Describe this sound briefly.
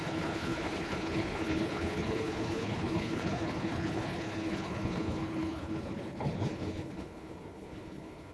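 KLIA Ekspres/Transit electric train passing at speed on the near track: loud steady running noise from the wheels on the rails.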